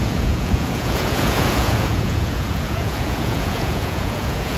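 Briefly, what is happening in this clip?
Ocean surf breaking against rock ledges.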